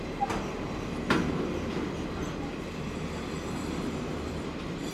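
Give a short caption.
A train running on the track with a steady rumble, a few sharp clacks, and several brief, high wheel squeals.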